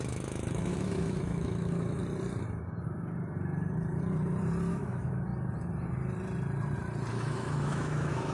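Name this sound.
traffic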